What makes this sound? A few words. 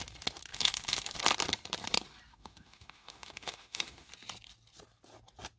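plastic bag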